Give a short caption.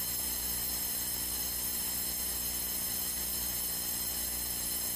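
Steady electrical hum and hiss from a light aircraft's radio and intercom audio feed in level cruise, with a low, evenly pulsing throb underneath.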